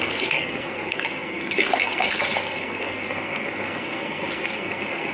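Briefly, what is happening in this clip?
Soaked basmati rice dropped into a steel pot of boiling spiced water.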